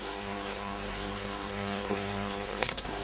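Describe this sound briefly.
A home-built bottom-fed vacuum tube Tesla coil switched on and running: after a click, a steady electrical buzz over a low mains hum.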